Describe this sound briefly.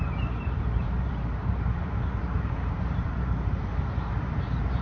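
Outdoor ambience.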